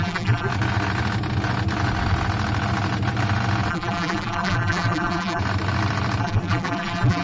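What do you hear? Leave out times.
Haier HWM72-1128NZP washing machine running.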